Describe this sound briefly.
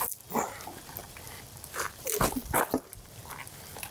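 Scattered crunches and clicks of footsteps and handling on a gravel trail covered in dry leaves.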